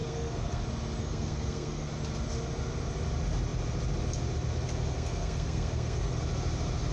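Steady low rumble of a moving train heard from on board: wheels running along the rails, with a few faint clicks.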